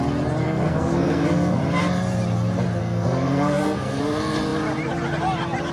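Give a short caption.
Several stock cars with engines of up to 1800 cc racing on a dirt track, their engines revving up and down in overlapping pitches as they accelerate and lift through the turns.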